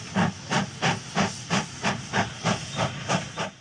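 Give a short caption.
Steam locomotive chuffing.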